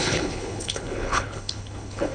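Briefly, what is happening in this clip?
Chewing and biting into a chilli dog in a soft bread roll: soft, wet mouth sounds and small clicks, over a faint low steady hum.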